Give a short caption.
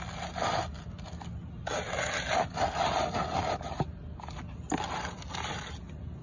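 Apple snail egg clutch being crushed and ground against concrete under a black block: a gritty scraping in three strokes with short pauses between, starting with a sharp crunch.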